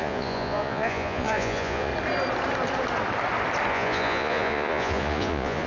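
Fencers' feet tapping and stamping on the piste as they move, over the talk of voices in the hall.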